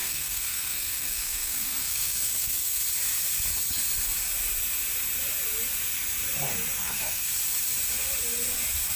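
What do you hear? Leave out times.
Egg-curry masala gravy simmering in a kadai, bubbling with a steady hiss and sizzle.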